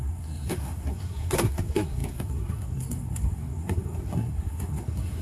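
Wooden beehive frames and a hive tool scraping and knocking as the hive is worked: several short scrapes and clicks, the loudest about one and a half seconds in, over a steady low rumble.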